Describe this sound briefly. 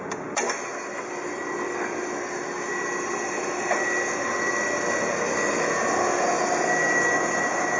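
Wells 8M horizontal band saw running with a steady mechanical hum and whine.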